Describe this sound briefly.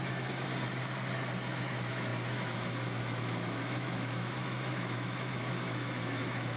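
Philco countertop blender switching on and running steadily, its motor pureeing a full jar of whole blackberries with a little water.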